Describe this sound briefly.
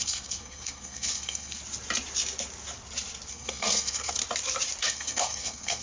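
Metal hand tool clinking and scraping against a classic Mini's steel rear brake backplate and radius arm.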